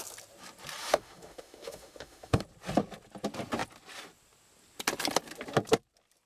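Hands rummaging through gear on a van floor: plastic lids, cups and a small cooler clacking and knocking, with some rustling, in a string of short irregular bursts, broken by a brief silence near the end.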